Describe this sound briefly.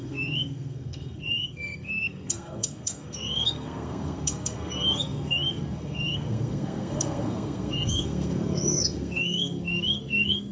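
Brown-chested jungle flycatcher (SRDC) in heightened breeding condition, calling in a rapid run of short, sharp chirping notes, some rising and some falling, with sharp clicks among them.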